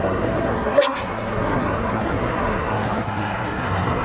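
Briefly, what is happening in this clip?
Heavy truck engines running amid traffic noise.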